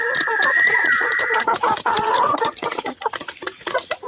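Free-range country hens clucking while they forage. A long, high, drawn-out call falls away about a second in and gives way to lower clucks, over light ticking of pecking and scratching in dry straw.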